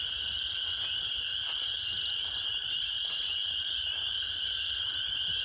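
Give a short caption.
Dense chorus of spring peepers, a continuous high peeping.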